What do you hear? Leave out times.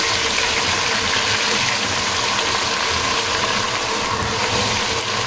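Ginger-garlic paste and browned onions sizzling steadily in hot ghee in a pot, stirred with a silicone spatula; the paste is being fried to cook out the raw garlic taste.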